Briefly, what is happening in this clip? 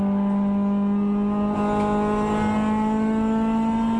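Race saloon's engine heard from inside its stripped cabin, running hard at high revs.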